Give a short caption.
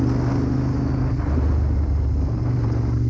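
Sport motorcycle engine running under way.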